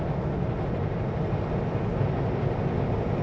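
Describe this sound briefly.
Kenworth W900L semi truck driving at highway speed.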